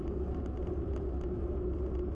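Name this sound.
road noise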